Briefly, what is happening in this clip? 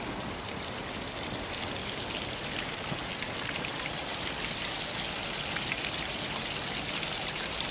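Running water.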